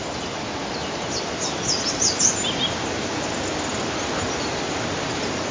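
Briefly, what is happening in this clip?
Tropical forest ambience: a steady hiss of background noise with bursts of short, high bird chirps.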